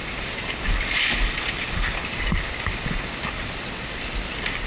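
Rustling and crunching of a person moving over dry leaf litter, with two sharp clicks about a third of a second apart a little past halfway.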